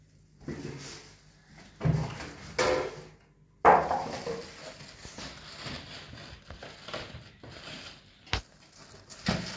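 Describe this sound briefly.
Plastic rubbish bags rustling and crinkling as they are handled, in irregular bouts with knocks and clatter of household items between them.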